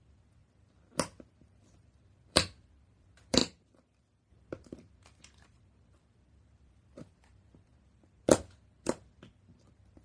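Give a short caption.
Pink slime being pressed, poked and stretched by hand, giving off several sharp popping clicks at uneven intervals, with quiet between them.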